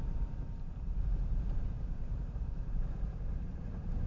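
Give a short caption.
Nissan Navara ute on the move, heard from inside the cab: a steady low rumble of engine and road noise.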